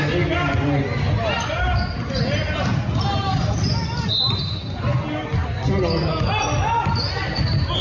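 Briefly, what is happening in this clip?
A basketball bouncing on a gym's hardwood floor, with players and spectators talking and calling out, echoing in a large hall.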